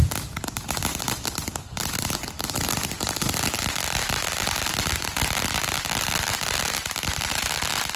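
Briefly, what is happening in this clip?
Ground fountain firework spraying sparks with a dense crackling hiss.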